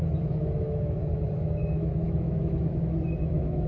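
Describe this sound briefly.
Inside an articulated city bus under way.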